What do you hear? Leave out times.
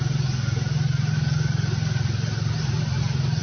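Outdoor ambience.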